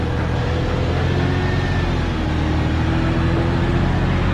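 Toyota FJ Cruiser's V6 engine working at low revs as the truck crawls up a steep sandstone ledge, its note rising slightly about halfway through, over a heavy low rumble of wind on the microphone.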